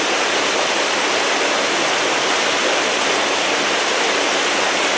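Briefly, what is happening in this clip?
Steady rushing splash of pond aerators churning the water.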